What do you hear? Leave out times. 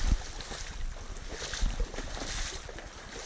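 Creek water rushing while a hooked brown trout splashes at the surface near the bank.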